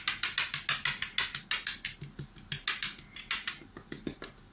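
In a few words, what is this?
spice jar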